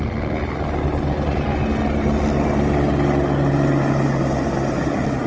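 Light helicopter flying past overhead, with a steady drone of its rotors and engine. It grows louder up to about three and a half seconds in, then eases off slightly.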